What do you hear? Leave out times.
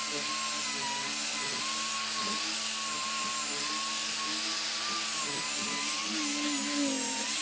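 Angle grinder with a sanding disc running while sanding a wooden stump.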